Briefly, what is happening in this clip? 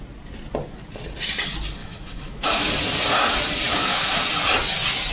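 Mr Hobby airbrush spraying solvent paint: a hiss of air and paint that starts and stops as the trigger is worked.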